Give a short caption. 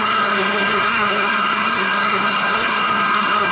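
DJI Phantom quadcopter's electric motors and propellers running steadily in flight, a loud, even, multi-toned whine and buzz heard from the camera mounted on the drone.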